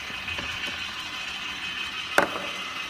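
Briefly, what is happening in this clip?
Vertical slow juicer's motor and auger running steadily with a high gear whine as it presses celery and carrot.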